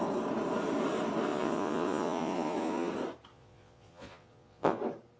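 A small USB-powered air blower runs with a steady rushing whir as it blows air across wet acrylic paint, then cuts off suddenly a little past halfway. Two short knocks follow, the second one sharper and louder.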